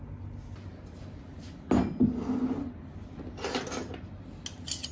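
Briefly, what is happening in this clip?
Dishes and cutlery clinking and knocking: a scattered series of sharp clinks, some briefly ringing.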